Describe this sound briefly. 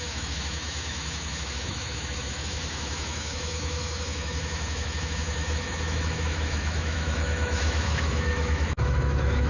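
Garbage truck engine running with a steady hum.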